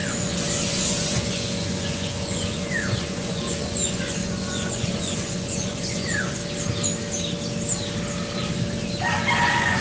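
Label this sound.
rooster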